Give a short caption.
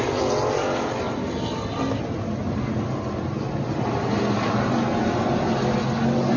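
Factory stock race car engines running at speed around the track, their note rising and falling.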